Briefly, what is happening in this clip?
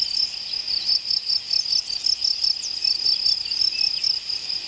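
Crickets chirping in a steady, rapid pulsing chorus.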